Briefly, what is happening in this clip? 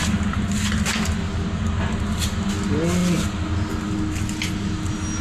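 Light metal clicks and taps from handling UTV coil-over shock springs and parts, scattered irregularly over a steady low hum.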